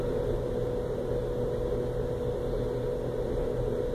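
A steady electrical hum: one constant mid-pitched tone with a lower one beneath it, over a faint even hiss.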